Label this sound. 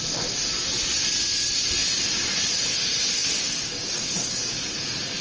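steam locomotive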